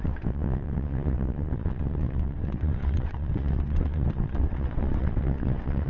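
Wind buffeting a helmet-mounted GoPro's microphone over the rumble of a downhill mountain bike's tyres on a dirt trail, with many small clicks and rattles from the bike and loose stones.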